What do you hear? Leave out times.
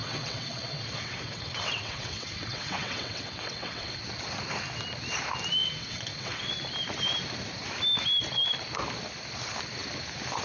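Origami paper being handled, folded and creased by hand: scattered soft rustles and crackles.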